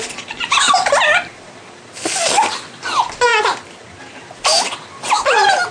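Girls laughing and giggling in short high-pitched bursts, with brief pauses between; one burst about three and a half seconds in is a quick run of falling giggles.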